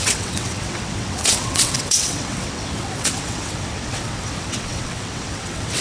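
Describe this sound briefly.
Twigs snapping and dry leaves crackling under someone moving through undergrowth: a handful of sharp snaps.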